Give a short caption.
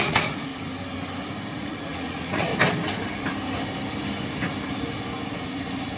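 Doosan crawler excavator's hydraulic breaker hammering hard rock over the steady running of its diesel engine.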